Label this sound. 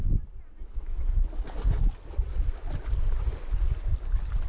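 wind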